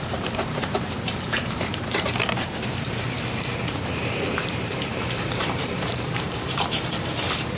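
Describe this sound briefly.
Almost three-week-old Maltese–Shih Tzu puppies scrambling on fleece bedding: soft scratching and pattering of small paws, with a few faint puppy squeaks, over a low steady hum.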